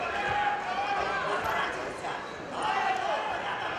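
Several voices shouting over one another in a large, echoing hall, the way coaches and spectators shout at a wrestling bout, with a few low thumps underneath.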